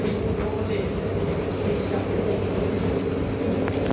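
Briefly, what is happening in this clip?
Steady machine hum and rumble.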